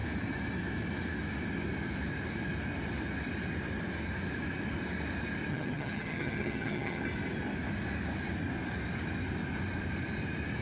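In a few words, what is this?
freight train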